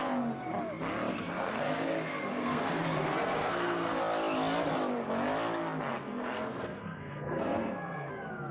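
Car engine revving hard, its pitch rising and falling over and over as the car spins donuts, with the tyres screeching and spinning on the pavement. Near the end the engine note falls away.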